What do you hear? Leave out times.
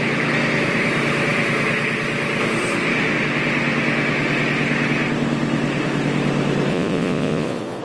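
Kubota B26's 1.1-litre three-cylinder diesel running steadily at throttle.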